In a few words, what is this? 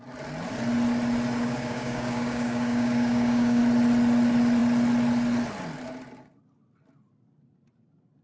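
winding machine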